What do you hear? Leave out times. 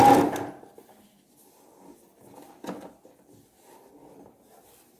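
Domestic electric sewing machine stitching a fabric hem in three runs.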